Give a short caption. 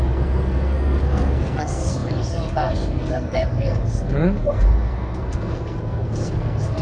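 Heavy truck engine running in the cab at low city speed.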